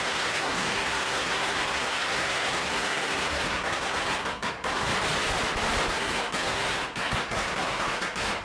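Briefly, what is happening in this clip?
Chinese firecracker strings going off in a continuous, rapid rattle of sharp bangs like machine-gun fire.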